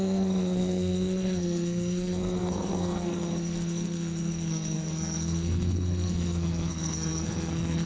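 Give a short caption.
TBS Discovery quadcopter's electric motors and propellers running in flight.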